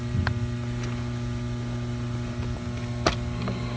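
Steady electrical mains hum, with a faint click about half a second in and a sharper click just past three seconds as the charger's 3-pin XLR plug is pulled from the battery's charging port and handled.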